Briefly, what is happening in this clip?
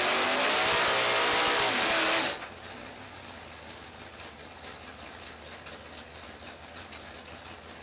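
Plymouth Duster drag car's engine idling, heard from inside the cabin.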